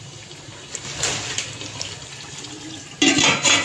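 Chicken karahi simmering in its gravy in a steel wok, a soft, even hiss. About three seconds in, a brief loud clatter of metal, the steel lid being set on the karahi.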